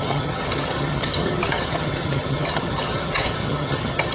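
Scattered light clicks and taps from hands working chicken wings in a stainless steel mixing bowl. The sharpest click comes about three seconds in.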